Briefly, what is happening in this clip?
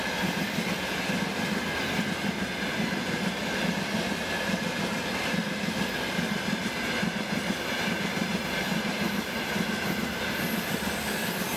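Freight train of rail tank cars passing: steady, loud wheel-on-rail noise with a steady high-pitched ring running through it.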